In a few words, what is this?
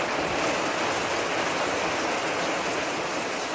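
rain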